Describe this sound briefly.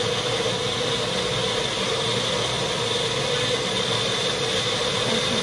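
Countertop blender running steadily while blending a smoothie, a constant motor whine over a rushing noise.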